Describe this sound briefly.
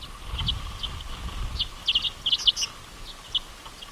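A flock of common redpolls calling: quick bursts of short, dry chit notes, many birds at once, coming and going. Intermittent low rumbles run underneath.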